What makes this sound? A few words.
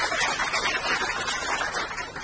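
applause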